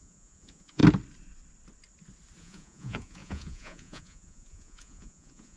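Knocks on a boat: one sharp, loud knock about a second in, then a run of softer knocks and small clicks a couple of seconds later. A steady high whine runs underneath.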